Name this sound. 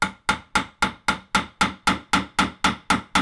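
hammer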